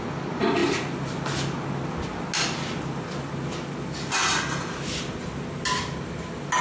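Four or five sharp metal clanks of a steel spatula striking a stainless-steel pan while spices are stirred in hot oil for a tempering, over a steady low hum.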